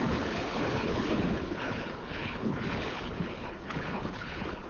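Dog splashing through a shallow river and then swimming, water churning and rushing steadily, with wind buffeting the microphone.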